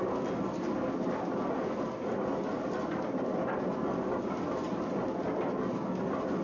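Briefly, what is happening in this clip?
Snuff-mill machinery running: a steady, dense rumble and clatter from turning line shafting in its plain bearings, drive belts and gearing, with a few faint knocks in it.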